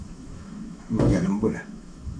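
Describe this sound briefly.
A few light clicks and taps of objects being handled.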